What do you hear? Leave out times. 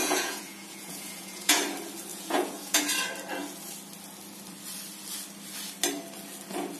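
Steel spatula scraping and clinking on a tawa in a series of irregular strokes as a bread omelet is folded over on it, with egg frying faintly underneath.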